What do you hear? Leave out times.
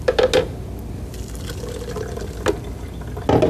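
A few light knocks and clinks of a blender jar and a small mesh sieve being handled and set down on a stone counter.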